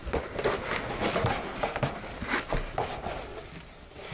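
Cardboard box and a heavy hardcover book being handled: the book scrapes against the cardboard sides and flaps as it is worked out of the box, with several soft knocks and rustles spread through.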